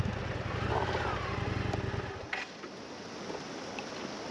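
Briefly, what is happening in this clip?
Wind buffeting the microphone over a motorcycle's low engine rumble while riding.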